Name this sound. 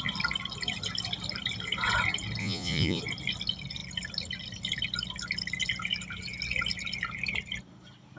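water leak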